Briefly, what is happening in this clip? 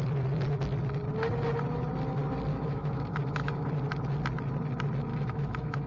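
Xiaomi M365 Pro electric scooter.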